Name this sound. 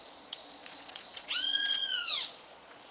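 cat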